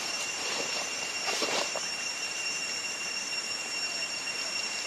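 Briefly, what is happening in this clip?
Forest ambience dominated by a steady, high-pitched insect drone holding two pitches. A few faint short calls come through now and then.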